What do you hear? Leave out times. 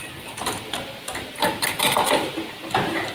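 Canaries moving about in a wire cage.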